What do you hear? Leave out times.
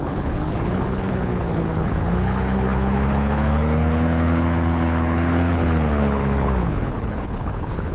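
Paramotor engine and propeller running hard in flight with wind rushing past. The engine note dips and climbs again several times as the throttle is eased and reopened.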